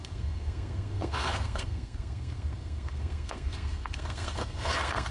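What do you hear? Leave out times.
Hands handling paper and tissue on a tabletop: soft rustling and scraping.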